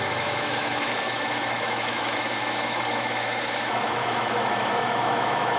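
Bench sanders running: a belt sander, then a disc sander from about three and a half seconds in, a steady whirring hiss with a faint thin whine.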